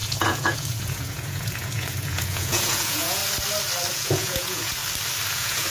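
Sliced onions sizzling in hot oil in an aluminium kadhai, with a couple of spatula clinks early on. About three seconds in the sizzle turns louder and brighter as diced potatoes and green capsicum go into the hot pan.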